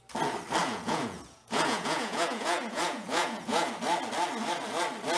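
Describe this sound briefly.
Hamilton Beach hand-held stick blender running in cold-process soap batter.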